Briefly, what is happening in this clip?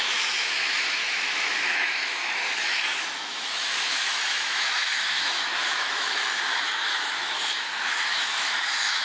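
LMS Black 5 steam locomotive venting steam in a steady, loud hiss, dipping briefly now and then.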